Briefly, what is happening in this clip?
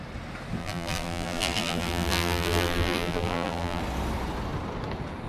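A road vehicle passing by.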